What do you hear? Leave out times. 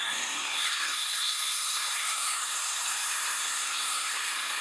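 A run of quick clicks and knocks as a trigger bar clamp is ratcheted tight and tools are set down on the bench.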